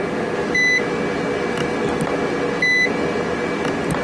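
Handheld spot welder beeping: two short high-pitched beeps about two seconds apart, followed by a single sharp click near the end.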